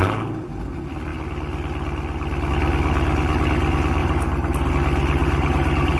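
Car engine heard at its exhaust tip. It catches with a loud burst just after the start, then idles with an even exhaust pulse, growing a little louder about two and a half seconds in.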